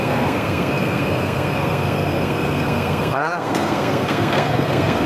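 LV-218 BOPP tape slitting machine, fitted with a sound reducer, running steadily: a continuous dense machine noise with a steady high whine and a low hum. A brief, different sound cuts in a little after halfway.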